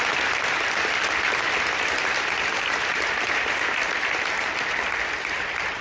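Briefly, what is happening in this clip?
Large stadium crowd applauding: a dense wash of clapping that sets in at once and slowly thins out.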